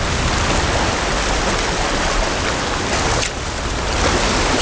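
Steady rushing noise of wind on the microphone mixed with ocean surf at the shoreline, dipping briefly a little past halfway.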